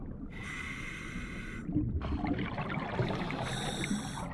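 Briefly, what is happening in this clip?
Scuba diver breathing through a regulator.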